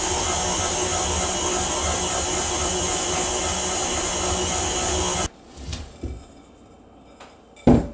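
Electric tilt-head stand mixer running steadily at speed, beating butter and sugar while flour is added, then switched off abruptly about five and a half seconds in. After it stops, two sharp knocks come near the end.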